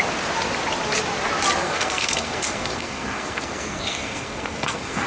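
Scattered small clicks and scrapes of potatoes being cut on a bonti blade and the pieces dropped into a bowl, with one sharper click near the end.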